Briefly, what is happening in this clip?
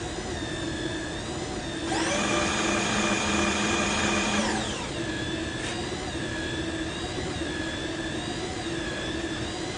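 Power feed motor on a Supermax YC-1-1/2VS milling machine, driving the table with a steady electric whine.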